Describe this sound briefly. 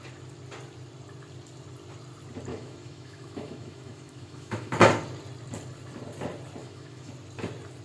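Rice turon (glutinous rice rolled in spring roll wrappers) deep-frying in a pot of hot oil.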